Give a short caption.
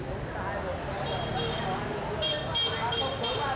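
Street crowd chatter over traffic rumble.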